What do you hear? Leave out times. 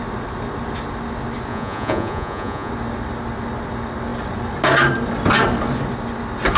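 Knocks and clunks of a heavy steel AC compressor shell being rocked loose and lifted out of a condensing unit's base.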